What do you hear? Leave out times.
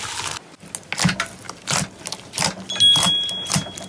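Hands squeezing and kneading slime, first foam-bead slime: a dense run of sharp crackles and pops.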